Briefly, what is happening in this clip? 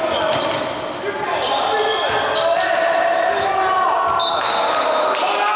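Basketball game sounds echoing in a sports hall: the ball bouncing, sneakers squeaking on the wooden court, and players' and spectators' voices.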